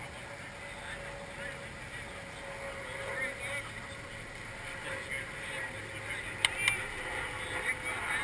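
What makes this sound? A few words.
airplane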